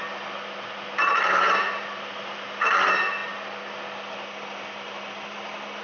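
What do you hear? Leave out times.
Carbide-toothed hole saw in a milling machine's drill chuck, cutting through a cast grinder guard. The spindle motor runs with a steady hum.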